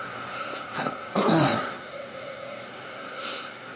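Electric hair clippers running with a steady motor hum. A brief loud vocal burst, like a cough, cuts in about a second in.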